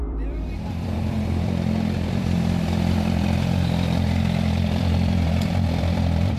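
Suzuki GSX-R1000 sports bike's inline-four engine idling steadily at one pitch, not revved.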